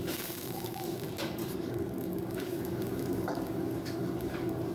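Curry stock with chicken and vegetables boiling hard in a steel wok, a steady bubbling hiss over a low hum. A metal ladle stirs it, knocking and scraping against the wok about four times.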